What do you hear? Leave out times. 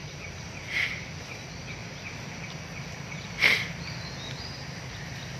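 Outdoor woodland ambience with a steady insect hum and faint bird chirps. Three brief sharp sounds cut through it.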